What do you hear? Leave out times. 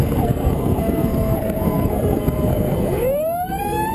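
Fire truck siren sounding while the truck drives.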